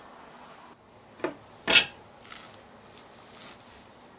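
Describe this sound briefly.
Hands kneading and pulling apart a soft, crumbly dough of grated sweet potato and potato starch in a glass bowl: soft squishy pats and rustles.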